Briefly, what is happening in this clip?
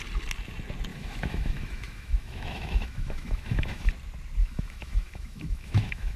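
Water slapping against the metal hull of a drift boat, a run of irregular low knocks over a steady wash of water and wind.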